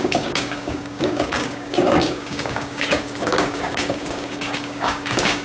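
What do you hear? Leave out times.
Six-week-old puppy chewing and tearing at the edge of a cardboard box, a run of short, irregular crunches and rips, with a few puppy whimpers.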